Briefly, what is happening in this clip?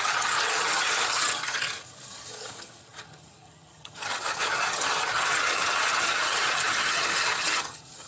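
Small metal balls clattering and rattling through a 3D-printed plastic marble maze as its Archimedes screw lift is turned by hand.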